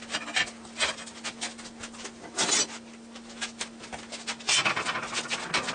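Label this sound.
angle grinder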